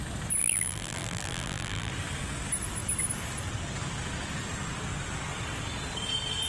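A procession of scooters and motorcycles riding past, their small engines running under a steady wash of traffic noise, with a few faint high-pitched tones here and there.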